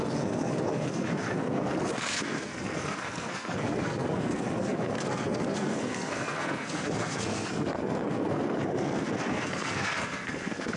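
Wind buffeting the microphone of a camera on a mountain bike riding downhill on a dirt singletrack, with the steady rush of tyres on dirt and many small knocks and rattles from the bike over the rough ground, and a brief sharper noise about one and a half seconds in.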